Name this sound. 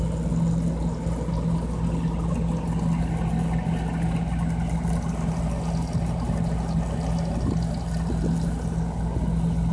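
refrigerator compressor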